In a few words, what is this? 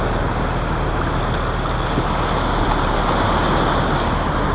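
surf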